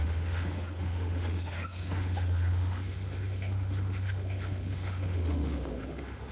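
Border collies whining and yipping in short high squeals while playing, over a low steady rumble that stops near the end.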